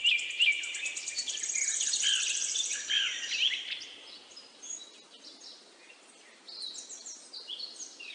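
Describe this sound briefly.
Birdsong.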